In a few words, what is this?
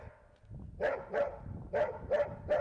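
dog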